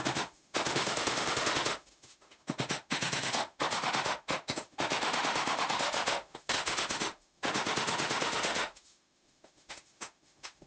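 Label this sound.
power tool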